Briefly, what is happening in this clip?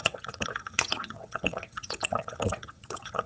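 Close-miked gulping of iced water from a glass mug.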